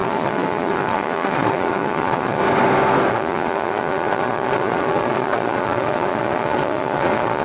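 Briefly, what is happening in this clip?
JR 115 series electric train running at a steady speed. A steady hum of several tones sits over the even noise of wheels on rail.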